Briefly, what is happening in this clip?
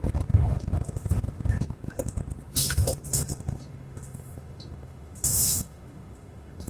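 Inside a truck cab on a winding mountain descent: a low road and engine rumble with scattered clinks and rattles of loose items in the cab.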